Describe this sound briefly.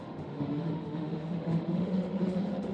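Milan Metro Line 5 driverless train (AnsaldoBreda Driverless Metro) accelerating away from a station, heard from inside the front car.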